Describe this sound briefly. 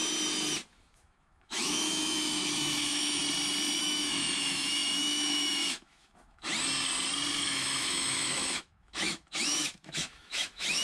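DeWalt cordless drill boring a 3/4-inch hole through plywood into a sacrificial board beneath. It runs in three spells: the first short, rising in pitch as it spins up.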